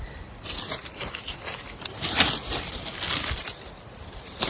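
Irregular rustling and crackling of dry pine needles and fallen leaves as a gloved hand digs into the forest floor and pulls out matsutake mushrooms. The loudest rustle comes near the end.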